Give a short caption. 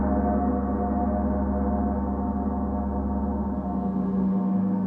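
Planetary gongs ringing in a long, sustained wash of many overlapping tones.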